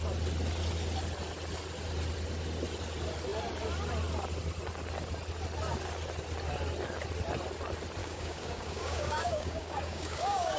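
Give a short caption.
A tour boat's engine drones steadily under the rush and splash of its wake along the hull, with wind buffeting the microphone.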